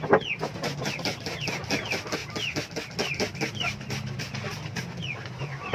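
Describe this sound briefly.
A flock of young hens clucking and cheeping, with many short, high, falling peeps in quick succession over low clucking. A few sharp clicks stand out.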